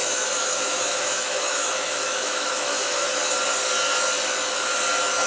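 Steady blowing hiss with a faint steady hum, the blower of a hot-air rework station left running.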